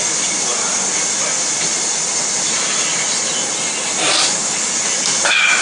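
Steady hiss of background noise, with two short breathy exhales near the end after a swig of beer from a bottle.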